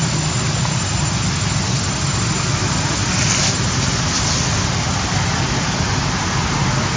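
Steady low rumbling outdoor background noise, with a faint steady high-pitched whine above it.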